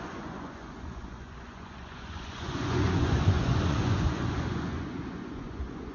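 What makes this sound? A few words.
sea waves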